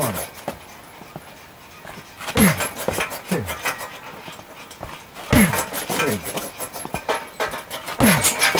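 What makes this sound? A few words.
punching bag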